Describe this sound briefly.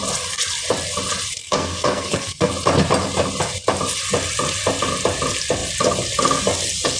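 Minced garlic frying in hot oil in a nonstick pan, stirred with a silicone spatula: repeated scraping strokes.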